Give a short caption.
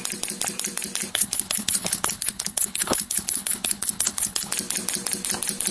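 Solenoid engine running steadily.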